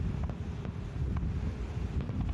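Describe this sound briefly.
Aerial firework shells bursting, with many sharp cracks and pops scattered throughout, under a heavy rumble of wind on the microphone.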